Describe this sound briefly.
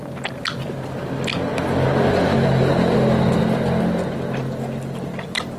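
Close-miked chewing and biting of a crisp fried patty and leftover fried rice.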